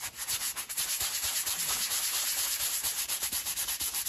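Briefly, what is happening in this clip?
Hand-held foam sanding pad rubbed in quick circles over rough, cracked vinyl seat upholstery, a fast scratchy rasp that smooths the surface before filling.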